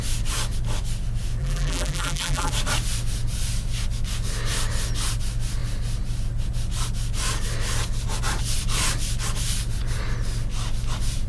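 Ballpoint pen scratching across paper in many quick, repeated sketching strokes, over a steady low hum.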